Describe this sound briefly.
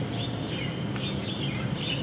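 Birds chirping.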